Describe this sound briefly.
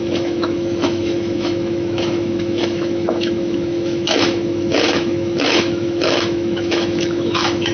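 Biting and chewing crisp raw cucumber: irregular crunches that come in clusters, over a steady low hum.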